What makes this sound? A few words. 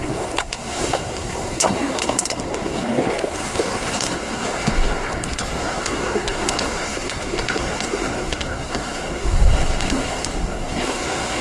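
campfire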